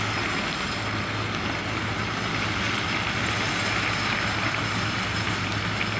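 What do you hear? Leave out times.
Sugar cane harvester and the tractor hauling its cane wagon running steadily as they cut and load cane: a dense mechanical din over a steady low engine hum, growing gradually louder.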